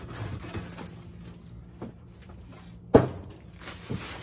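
Unpacking a telescope tripod from a cardboard box: plastic wrap and cardboard rustling and scraping, with one sharp knock about three seconds in.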